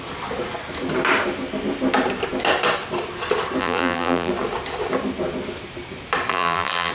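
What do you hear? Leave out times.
Irregular clicks, taps and light scrapes of hard plastic and small metal parts as the plastic cover is handled and fitted back onto the arm of a Delta 16-inch variable speed scroll saw.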